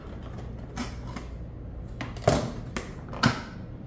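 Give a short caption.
Scissors cutting into a cardboard box and the box being pulled open: a string of short clicks and snips.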